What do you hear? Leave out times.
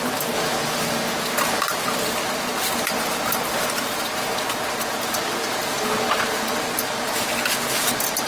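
Hex key turning M4 cap-head screws that fix a plastic junction box to a steel frame.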